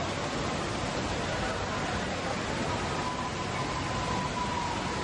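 Steady rushing noise of an indoor water park: water pouring through the slides and into the pools, echoing in the large hall.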